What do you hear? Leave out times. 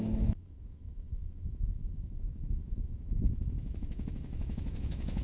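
ELA gyrocopter making two low flybys with engine and propeller running.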